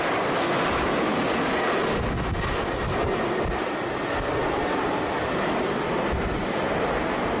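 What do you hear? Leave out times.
Boeing 777 twin-jet airliner at takeoff thrust on its takeoff roll and lift-off.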